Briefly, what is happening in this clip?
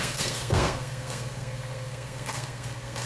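Scattered knocks, rustles and scrapes as a flat-packed sofa and its packaging are handled in an opened cardboard box.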